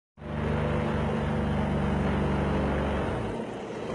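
A motor vehicle's engine running at a steady speed, easing off shortly before the end.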